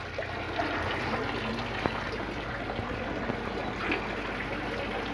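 Water trickling and pouring steadily, with small splashy clicks and faint voices in the background.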